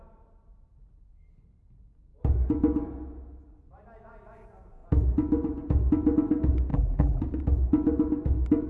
stanno provando sul palcoscenico La locandiera di Carlo Goldoni. voci di attori e tecnici. edirol R-09HR